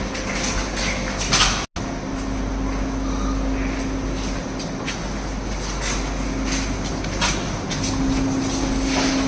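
Footsteps on a hard tiled floor, irregular knocks every half second or so, over a steady low hum that sets in after a brief dropout about one and a half seconds in.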